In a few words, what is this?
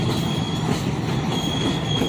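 diesel train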